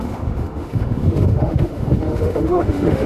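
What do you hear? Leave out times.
Wind buffeting the microphone.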